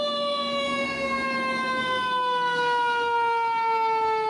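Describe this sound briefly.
Fire apparatus diesel engines idling in the station bays, a steady rumble.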